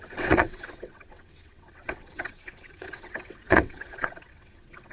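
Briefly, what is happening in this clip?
Kayak paddled through choppy sea.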